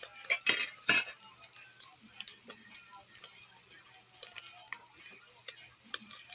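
Pork cubes frying in rendered fat in an aluminium pot: a steady sizzle with scattered pops and crackles, and a few louder clicks about a second in. The pork is being browned.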